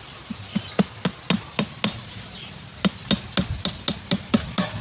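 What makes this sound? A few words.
knife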